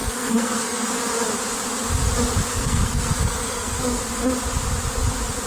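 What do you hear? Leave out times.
A honeybee swarm buzzing steadily as bees fly around their cluster on a tree branch.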